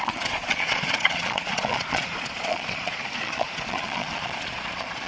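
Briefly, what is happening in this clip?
Draft mare's hooves clopping on a gravel road as she pulls a wooden cart, with the cart rolling over the stones.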